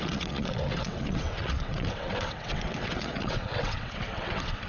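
Footsteps of a person walking a dog on a concrete sidewalk, picked up by a body-worn camera: a steady thud about twice a second, with light clicks in between.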